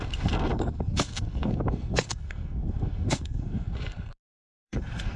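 Wind buffeting the microphone, with several sharp knocks. The sound cuts out completely for about half a second near the end.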